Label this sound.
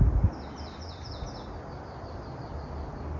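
bird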